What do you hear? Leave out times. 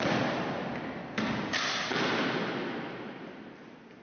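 Legionnaires' rifle drill: a series of about fifteen sharp cracks and thuds of rifles being slapped and grounded and boots stamped, some in quick pairs, at irregular intervals. Each strike rings on in a long echo off the church's marble floor and walls.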